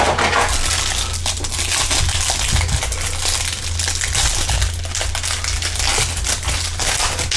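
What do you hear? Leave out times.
Crinkling and tearing of trading-card packaging as an NBA Hoops Premium hanger box is opened, a busy run of short crackles.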